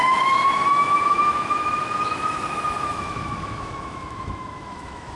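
Fire engine siren wailing: the pitch rises over about three seconds, then slowly sinks, and the siren grows fainter as the engine moves away.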